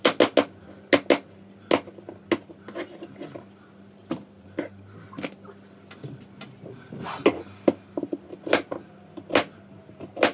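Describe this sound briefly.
Kitchen knife cutting apples on a cutting board.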